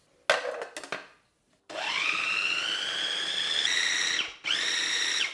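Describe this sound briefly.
A few sharp knocks.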